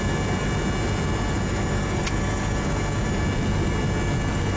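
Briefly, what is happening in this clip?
Cessna 172's piston engine and propeller running at a steady pitch, heard inside the cabin.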